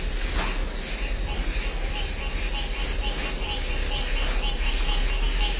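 Night insects, crickets among them, chirping: a constant high-pitched whine, with a run of short chirps repeating about three times a second from about two seconds in.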